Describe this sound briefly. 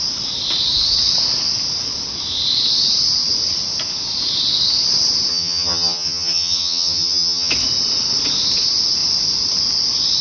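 Forest insects shrilling in a steady high chorus.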